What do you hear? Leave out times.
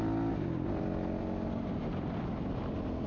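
Suzuki LTR 450 quad's single-cylinder four-stroke engine running steadily while riding, with wind on the microphone.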